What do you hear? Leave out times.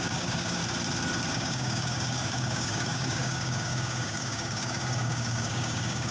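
Laverda combine harvester running steadily as it cuts standing wheat, its engine drone with a slightly wavering pitch over broad mechanical noise from the header.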